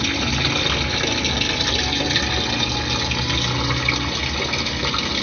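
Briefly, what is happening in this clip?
Whirlpool 17 kg top-load washing machine filling with water: a steady rush of water pouring into the tub.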